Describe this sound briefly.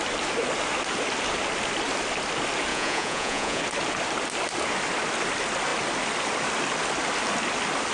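Steady running stream water with a few isolated clicks.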